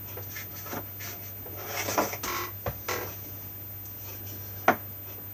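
Hands rummaging among small painting supplies: a short stretch of rustling and scraping about one and a half seconds in, then a single sharp click near the end, over a faint steady low hum.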